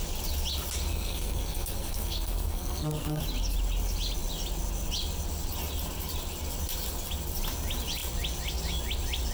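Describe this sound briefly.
Pet budgerigars chattering softly with quick high chirps, clicks and short rising whistles, over a low steady hum.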